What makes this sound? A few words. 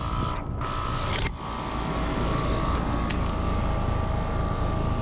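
air conditioner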